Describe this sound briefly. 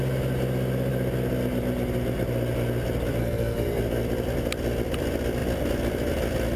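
Massey Ferguson 202 Workbull backhoe tractor's four-cylinder gasoline engine running steadily just after starting, with its oil-fouling #1 spark plug freshly cleaned.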